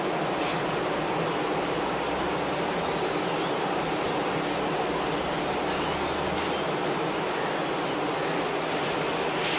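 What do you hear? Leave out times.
Waste segregation machine with an inclined cleated conveyor belt running: a loud, steady mechanical din with an even hum underneath.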